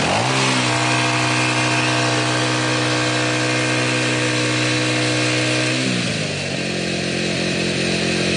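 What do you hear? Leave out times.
Kohler gasoline engine on a portable manual band sawmill running steadily while its band blade cuts through a hemlock log.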